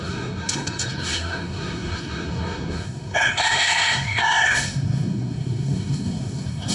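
A rooster crows once, loud, about three seconds in, a call of about a second and a half that falls in pitch at the end. Before it come a few light clicks of the clutch disc and pressure plate being handled.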